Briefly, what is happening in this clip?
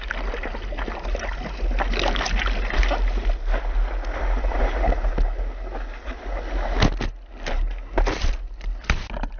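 Surf and whitewater rushing and splashing around a surfboard-mounted action camera, with water slapping over the camera housing and a constant low rumble.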